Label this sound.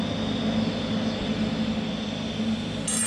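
welding arc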